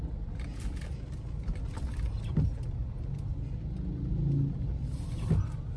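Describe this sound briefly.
Car driving on a rain-wet road at night: steady road and engine rumble.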